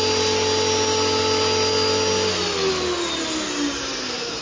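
Electric pressure washer's motor running with a steady whine, then winding down in a falling pitch from about halfway through. The spray has gone weak and the machine seems to be faltering.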